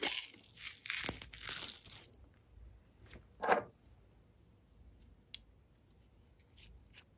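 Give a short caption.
Small plastic cosmetic containers handled by hand.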